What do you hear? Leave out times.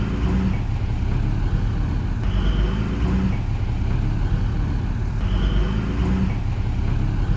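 Heavy construction machinery's diesel engine running steadily.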